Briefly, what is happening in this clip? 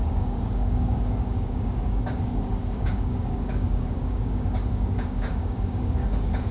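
Cabin noise of a driverless Doha Metro train running along its track: a steady low rumble with a steady motor hum, and scattered clicks and rattles.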